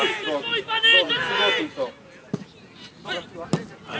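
Players' voices calling out across the pitch, then two sharp thuds of a football being kicked, a little over a second apart.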